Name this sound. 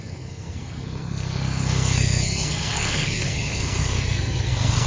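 vehicle engine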